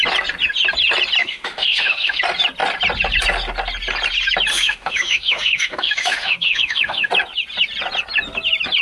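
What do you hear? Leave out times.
A flock of 39-day-old Silver Laced Wyandotte chicks peeping, with many short, high calls overlapping without a break.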